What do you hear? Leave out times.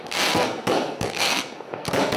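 150-shot, 0.8-inch-calibre firework battery firing in rapid succession.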